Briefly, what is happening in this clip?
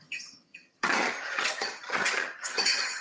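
Plastic vacuum-cleaner attachments and metal extension tubes clattering and knocking against a tile floor as they are handled and fitted together, a run of short knocks and scrapes.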